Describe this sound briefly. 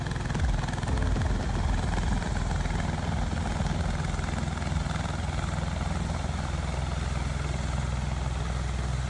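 Bell Boeing MV-22 Osprey tiltrotor hovering close by in helicopter mode: its two big proprotors and turboshaft engines make a loud, steady, deep rotor beat and rumble.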